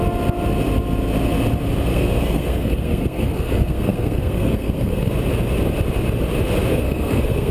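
Motorcycle riding at road speed, its engine mixed with heavy wind rumble on the bike-mounted camera's microphone. The sound fades out near the end.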